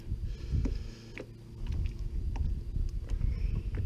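Wind buffeting the microphone as a fluctuating low rumble, with a few light clicks and knocks.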